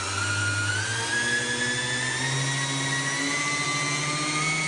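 Triple AstroFlight 3220 electric motors driving a belt reduction unit, spinning up on the bench: a steady high whine that rises slowly in pitch as the speed climbs, with a lower hum beneath it that also steps up.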